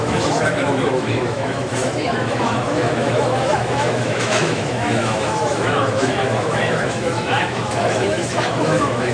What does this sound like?
Restaurant Busy
Busy, Crowd, Restaurant